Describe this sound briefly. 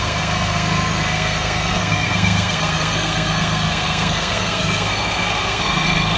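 1973 BMW 3.0 CS's straight-six engine idling steadily.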